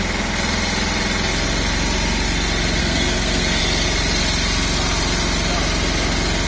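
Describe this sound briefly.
Chainsaw revving up and down through several cuts.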